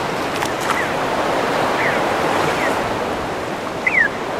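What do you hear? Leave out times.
Small sea waves washing up a sandy beach.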